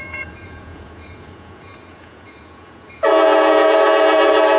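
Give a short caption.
Diesel freight locomotive's air horn blowing for a grade crossing as the train approaches.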